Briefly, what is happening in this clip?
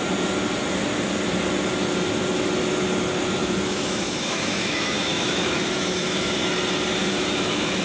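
PE pipe extrusion line running: a steady, loud machine hum and hiss with a few faint steady tones over it.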